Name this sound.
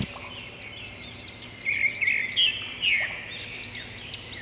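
bird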